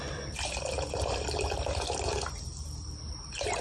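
Chicken stock pouring from a carton into a stainless steel pot of broth for about two seconds, then a short knock near the end.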